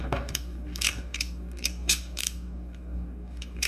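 Small plastic Transformers figure being twisted and folded by hand, its joints giving a string of sharp plastic clicks and ratcheting snaps, bunched in the middle and again near the end.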